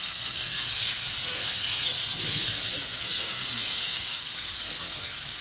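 Hundreds of starlings roosting together in a street tree, all calling at once in a dense, steady chorus of high chirps and squeaks.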